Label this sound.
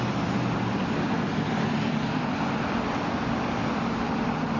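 fire engine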